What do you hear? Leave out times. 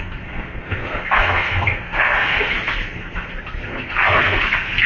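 Bathwater sloshing and splashing as a person kneeling in a partly filled tub moves about in it.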